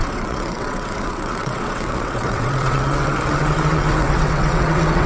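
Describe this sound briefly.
Electric bike motor whining under way, its pitch falling, rising and falling again as the bike slows and speeds up.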